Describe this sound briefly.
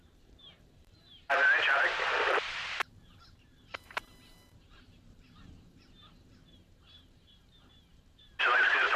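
Marine VHF radio traffic.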